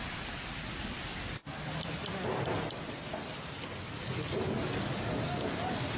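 A steady rushing hiss cuts off abruptly. Then comes heavy rain, with a burst of thunder about two and a half seconds in.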